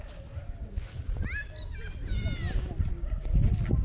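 Children's high-pitched calls and squeals from a playground, two short bursts in the middle, over a low rumble that grows louder near the end.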